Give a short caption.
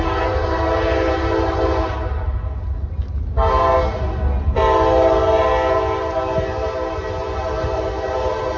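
A CSX freight locomotive's multi-chime air horn sounds for a grade crossing in four blasts: a long one, a short one, a long one, and after a pause another long one. Between and after the blasts the diesel and the train's wheels rumble as it passes.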